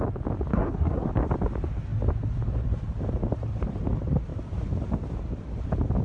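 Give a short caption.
Wind buffeting the microphone hard and unevenly aboard a boat on open water, with the wash of water and the boat underneath.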